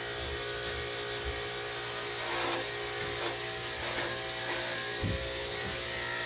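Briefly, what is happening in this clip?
Electric dog grooming clippers fitted with a #7 blade running steadily as they shave a Shih-Tzu/Poodle's body coat, with a few light knocks now and then.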